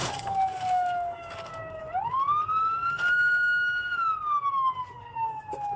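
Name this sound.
police siren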